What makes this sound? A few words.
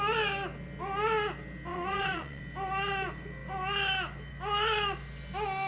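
baby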